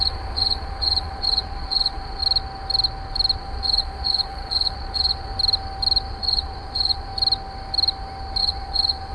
France, Auvergne, Insect, WWTP, Night, Binaural